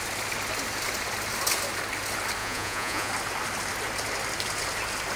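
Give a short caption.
Fast-flowing flash-flood water rushing past in a steady wash.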